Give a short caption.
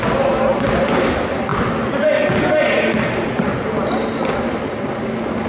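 Basketball game sound in a gymnasium: a basketball dribbling on the hardwood floor, sneakers squeaking in short high chirps, and spectators' voices, all echoing in the large hall.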